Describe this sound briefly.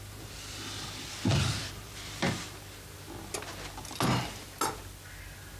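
A few separate sharp knocks.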